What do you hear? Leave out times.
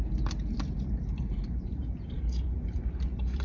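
A person chewing and biting into a chicken taco close to the microphone.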